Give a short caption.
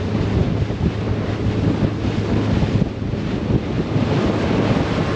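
Twin outboard motors running as a center-console boat cruises, with a steady low hum under wind buffeting the microphone and water rushing along the hull.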